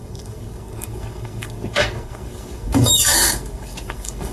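A forkful of mashed potatoes being tasted: a sharp click about two seconds in, then a short, louder smacking mouth noise a second later, over faint room tone.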